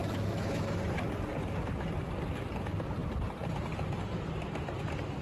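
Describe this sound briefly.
Diesel engine of a miniature-railway locomotive built as an E2 tank engine body shell, running steadily as it hauls passenger carriages along the track.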